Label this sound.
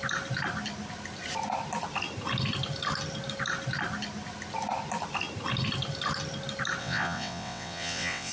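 pouring liquid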